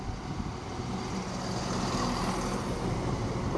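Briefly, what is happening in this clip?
Electric multiple-unit passenger train running past close alongside the platform at speed.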